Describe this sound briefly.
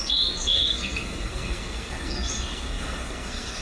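Birds chirping and calling.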